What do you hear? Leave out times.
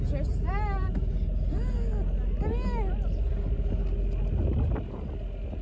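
Tour boat under way.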